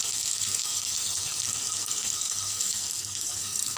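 Fried rice sizzling in a stainless steel pan: a steady hiss with scattered small crackles.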